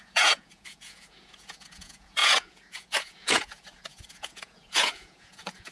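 Steel pointing trowel scraping wet mortar across slate as it pushes the mortar down into a patio slab joint to pack it without voids: about five short, separate scrapes, with faint taps between.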